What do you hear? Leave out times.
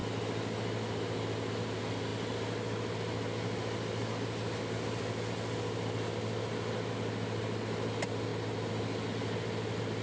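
Cessna 172's piston engine and propeller running at a steady drone, heard inside the cockpit.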